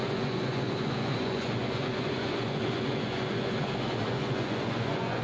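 Steady drone of food-processing machinery, with a constant low hum and a steady higher tone running unchanged beneath it.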